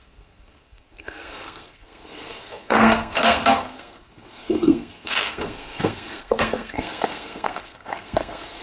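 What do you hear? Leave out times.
Metal paint can and lid clanking and knocking against a workbench as the can is handled and closed. It starts with a few scattered clicks.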